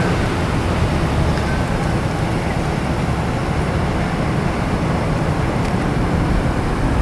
Queens Cres, Kingston, ON, Canada - Outside Leonard Hall
Please refer to the audio file for names of the location and the recordist. This soundscape recording is part of a project by members of Geography 101 at Queen’s University.